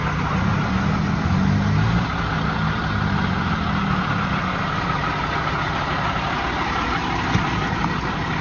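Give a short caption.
Diesel engine of a 2006 Peterbilt 379 truck tractor idling steadily.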